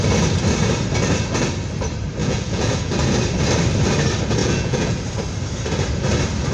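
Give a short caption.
Empty steel coal hopper cars rolling past close by, a steady rumble and rattle with wheels clacking on the rails.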